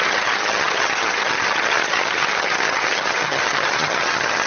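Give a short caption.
Audience applauding.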